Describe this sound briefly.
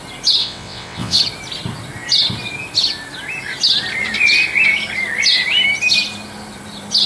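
Garden songbirds chirping and calling, many short high notes overlapping throughout.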